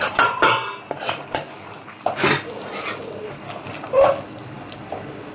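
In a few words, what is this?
spatula and pan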